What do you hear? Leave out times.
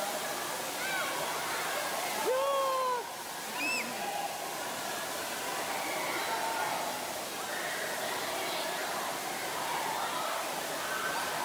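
Indoor pool hubbub.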